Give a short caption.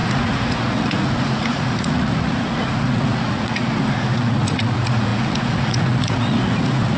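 A steady motor hum runs throughout. Over it come scattered light metal clicks and clinks of a hand wrench spinning lug nuts onto a trailer wheel.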